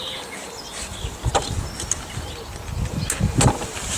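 A few sharp little metal clicks, the strongest two close together about three seconds in, as a circlip is pressed back onto the spindle of a Garrard 3000 turntable's auto-stop trip mechanism.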